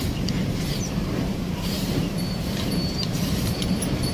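Steady low outdoor rumble with small birds chirping briefly and high, now and then; under it the soft rustle of hands mixing a flour and coconut mix in a clay pot.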